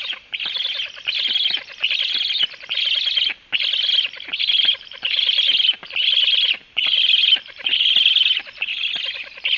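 Black stork nestlings giving a steady run of high begging calls, about thirteen in a row, each about half a second long with short breaks between.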